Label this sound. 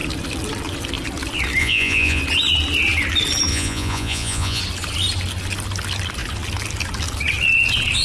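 bird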